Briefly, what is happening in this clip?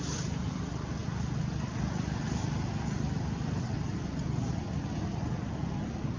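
Steady outdoor background noise: an even low rumble with a fainter hiss over it, and no clear animal calls.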